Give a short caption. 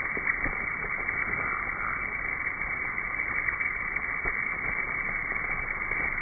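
Steady rushing noise of a swarm of bats streaming out of a cave, slowed down with the slow-motion footage so it sounds low and muffled, with faint scattered ticks.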